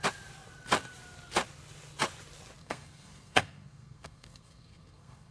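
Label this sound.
chopping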